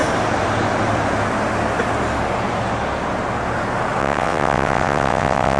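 Steady road traffic noise, a dense rushing hiss with a low engine hum that grows a little louder near the end.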